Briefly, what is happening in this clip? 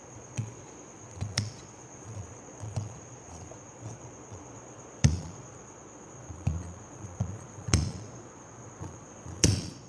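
Scissors snipping through stone-studded embroidered fabric: a run of irregular sharp snips and crunches as the blades close on cloth and stones, the stones making the cutting hard going.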